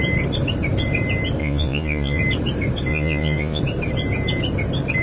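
A car's reverse-gear warning beeper sounding a high beep of about half a second, repeating roughly once a second, with short high chirps between the beeps. The beeping means the car is in reverse and backing up, and the engine runs low underneath.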